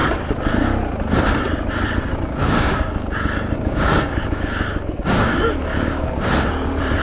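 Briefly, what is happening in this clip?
Beta 300 RR two-stroke dirt-bike engine running under the rider over rough, rocky trail, with clatter of the bike over rocks.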